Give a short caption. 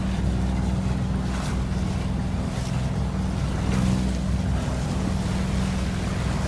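Sailboat's engine running steadily under throttle, with wind and water rushing past the hull in choppy seas.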